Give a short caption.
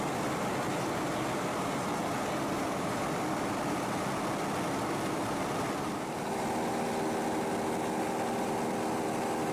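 Light aircraft's piston engine and propeller droning steadily, heard from inside the cabin, with a constant hum and a few brief dips in level.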